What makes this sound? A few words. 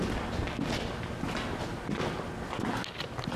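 footsteps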